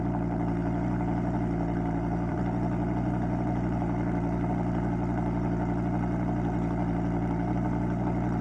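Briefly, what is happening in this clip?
Audi R8 LMX's 5.2-litre naturally aspirated V10 idling steadily after a cold start, heard from the exhaust.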